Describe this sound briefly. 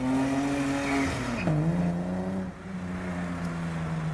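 Car engine revving hard and held at high rpm.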